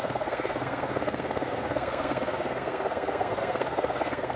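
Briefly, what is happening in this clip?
Westland Sea King helicopter hovering low, its engines and rotor making a steady loud sound with a fast, even beat of the blades.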